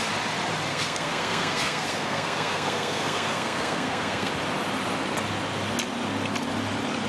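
Steady road traffic noise, with a vehicle engine's low hum coming in over the last couple of seconds.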